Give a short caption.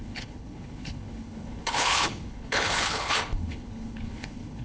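Steel trowel scraping as it spreads adhesive and mortar over a concrete balcony slab.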